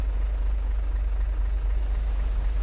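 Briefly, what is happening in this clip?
Diesel dump truck engine idling with a steady low rumble.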